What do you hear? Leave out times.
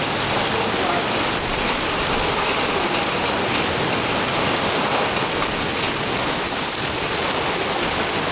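Heavy rain pouring steadily onto pavement in a thunderstorm.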